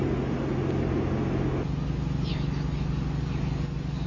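A motor vehicle's engine running steadily, its note shifting slightly about two seconds in.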